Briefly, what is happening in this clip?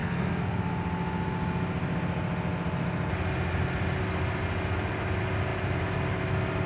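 A boat's engines running steadily while it is underway, a constant low drone.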